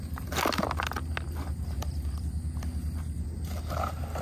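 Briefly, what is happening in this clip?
Digging in stony dirt with a small hand tool: irregular sharp scrapes and knocks as the tool and pebbles strike, with dirt being scooped into a plastic gold pan.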